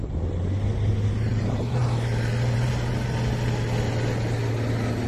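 Diesel engine of a trial truck running hard under load as it climbs a steep slope: a loud, steady deep drone, with more hiss and rattle joining after a couple of seconds and the steady note breaking off shortly before the end.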